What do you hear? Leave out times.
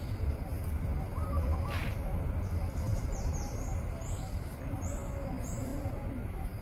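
Outdoor ambience.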